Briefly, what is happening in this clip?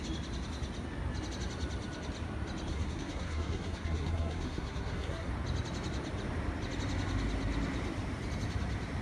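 Steady outdoor city background rumble with a faint high chirping that repeats on and off.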